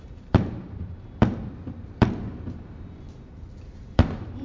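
Fireworks display: four aerial shells bursting with sharp booms, the first three in quick succession and the fourth about two seconds later, each fading out in a short echoing tail.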